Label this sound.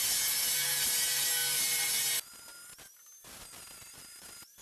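angle grinder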